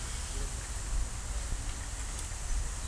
Soundscapes > Nature
Bamboo in the wind
Sounds of large bamboo stalks swaying and creaking in the wind, taken in Palmgarten Frankfurt.
ambience, bamboo, wind, natural-soundscape